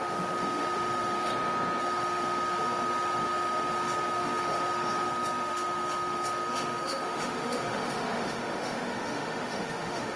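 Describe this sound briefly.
Steady hum and whine of beamline vacuum equipment and fans, with several steady pitched tones.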